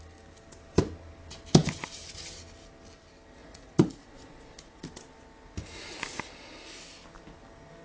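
Folding pocket knife being flipped and fumbled: a handful of sharp, scattered metallic clicks and clacks with brief scraping and rustling in between, starting after a moment of silence.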